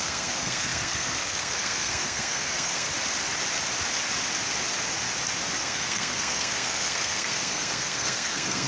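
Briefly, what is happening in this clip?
Heavy hail falling steadily on concrete pavement and steps, a dense, even patter.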